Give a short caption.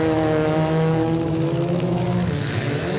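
Several compact demolition-derby cars' engines revving at once, their pitches rising and falling as the cars push and shove in the arena.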